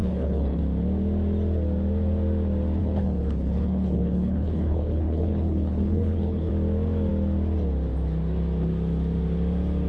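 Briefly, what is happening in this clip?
Polaris RZR side-by-side's engine running at low revs as it crawls along a rutted trail.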